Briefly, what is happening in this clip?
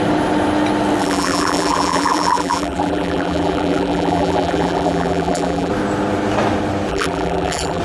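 Vertical milling machine running.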